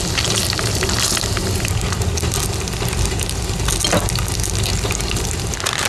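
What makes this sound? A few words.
frying food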